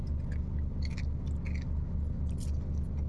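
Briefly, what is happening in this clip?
Car engine idling, heard from inside the cabin: a steady low hum with an even pulse, with scattered small clicks and rattles over it.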